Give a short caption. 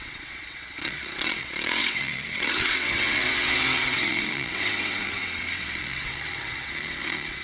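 2004 Polaris Predator 500 quad's single-cylinder four-stroke engine being ridden hard, its pitch climbing and falling several times as the throttle is worked.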